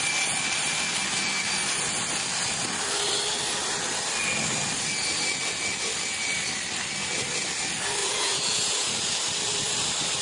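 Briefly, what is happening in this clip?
Small handheld rotary tool spinning a wire brush wheel against the toothed steel blade of an electric animal hair clipper, scrubbing it clean. A steady whirr, with a higher whine that comes and goes several times.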